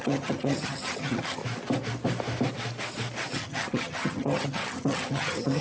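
Scrubbing: a surface rubbed hard by hand in quick, irregular back-and-forth strokes.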